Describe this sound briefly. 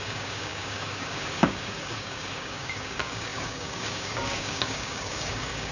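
Beef chunks and garlic sizzling as they brown in an enamelled cast-iron pot: a steady hiss.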